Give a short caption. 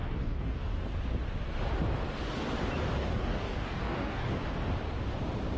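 Ocean surf washing up over a rock ledge, the whitewater swelling and easing several times, with strong wind buffeting the microphone.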